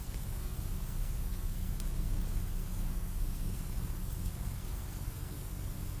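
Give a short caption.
Steady, loud hiss of analog broadcast static with a low hum beneath it and a few faint crackles.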